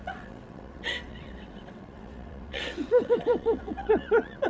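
A person laughing: a quick run of short 'ha' notes starting about three seconds in, after a breathy intake.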